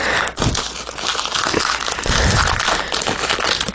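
Foil wrapper of a Pokémon trading card booster pack crinkling and crackling irregularly as hands pull it open.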